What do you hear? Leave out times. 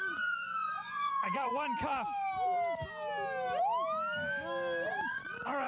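Sheriff's patrol car sirens wailing. Each sweep rises quickly.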